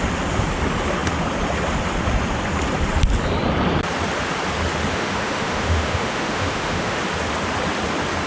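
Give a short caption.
Creek running steadily, an even rushing of water.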